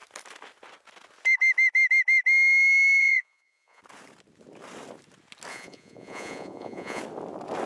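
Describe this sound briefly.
A whistle blown to call a dog back.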